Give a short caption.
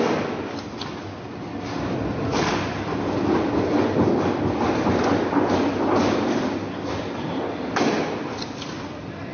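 Sheet-corrugating roller machine running, a steady mechanical rumble from its rollers and gear drive, with repeated clanks and thumps of thin galvanized steel sheets being handled and stacked.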